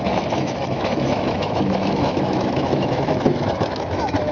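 Wooden-spoked wheels of a hand-pulled cannon carriage rolling over cobblestones: a steady, dense rattling rumble.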